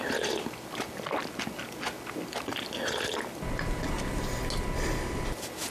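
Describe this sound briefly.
Close-miked eating: chewing of crunchy kkakdugi (cubed radish kimchi) with soup.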